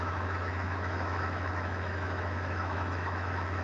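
Steady low hum with a faint even hiss, unchanging throughout: the background noise floor of a computer's microphone recording.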